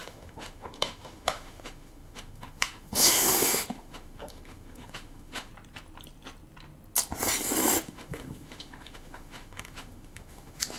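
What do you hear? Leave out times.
Close-miked chewing and wet mouth sounds of someone eating spicy black bean rice cakes and noodles.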